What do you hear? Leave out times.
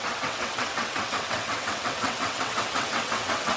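Passenger cars of a train rolling past close by, wheels clattering over the rail joints.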